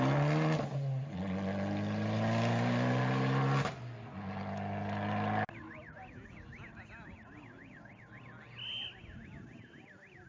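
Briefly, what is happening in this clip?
Abarth 500 rally car accelerating away hard, its engine pitch stepping up through gear changes.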